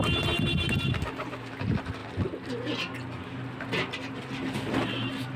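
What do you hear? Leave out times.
Domestic pigeons cooing while several bathe in a shallow basin of water, flapping wet wings and splashing.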